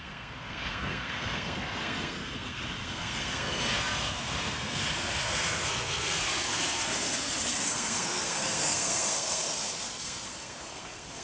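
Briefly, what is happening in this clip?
Ryanair Boeing 737-800 jet airliner passing low overhead on final approach.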